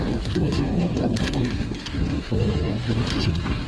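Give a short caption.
Mountain bike riding over a dirt and gravel forest trail: tyre rumble on the ground with many quick rattles and knocks from the bike over bumps, and wind noise on the microphone.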